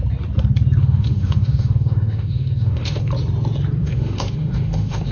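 People chewing and biting into crunchy food, raw green vegetables and chopped stir-fried frog, heard as crisp crunches and scattered small clicks over a steady low mouth-and-handling rumble.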